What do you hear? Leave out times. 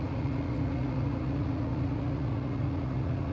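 Frick circular sawmill running with a steady low drone.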